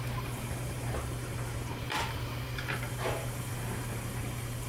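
A steady low hum with a sharp click about two seconds in, followed by two or three fainter knocks.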